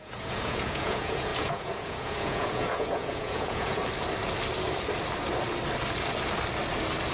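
A load of rock sliding and pouring out of a giant mining dump truck's tipped bed: a steady gritty rush with scattered small clatters over a low rumble.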